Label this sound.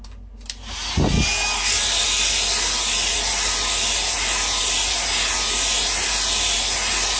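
hair dryer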